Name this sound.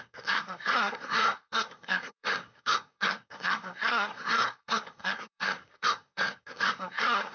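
goose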